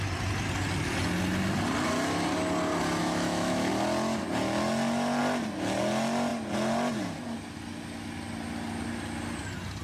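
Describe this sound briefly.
Big mud-truck engines revving hard in repeated rising pulls, over a steady low engine drone.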